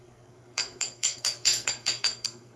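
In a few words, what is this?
flint abrading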